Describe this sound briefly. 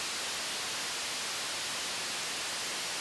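Korean 75-tonne-thrust kerosene–liquid oxygen rocket engine firing at steady thrust on a test stand: a loud, unbroken rushing noise, heavy in hiss, that holds the same level throughout.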